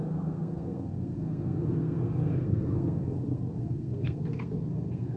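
Steady low rumble of a vehicle engine that swells and eases off, with a few light clicks about four seconds in.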